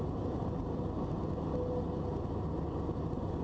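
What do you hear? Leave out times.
Steady cabin noise of an Airbus A320 in the climb, heard from a window seat by the wing: its CFM56 turbofans at climb thrust and the rush of air over the fuselage, a low even noise with faint steady hums over it.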